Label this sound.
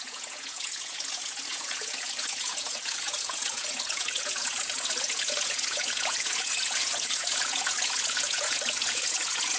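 pond water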